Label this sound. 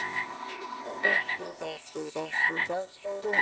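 frog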